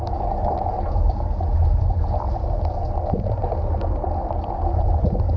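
Dishwasher wash cycle heard from inside the tub: water jets from the spray arms splashing steadily over the dishes and the camera, with a low constant rumble and scattered small ticks of droplets. Detergent has already been released, so this is the main wash.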